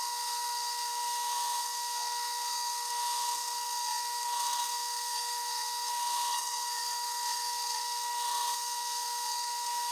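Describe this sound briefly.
Grizzly G0765 mini lathe running under power while the tool takes a thread-cutting pass in aluminium.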